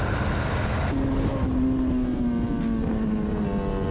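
Motorcycle engine running at road speed under wind and road noise. About a second in, the engine note comes through clearly as a steady hum that slowly falls in pitch.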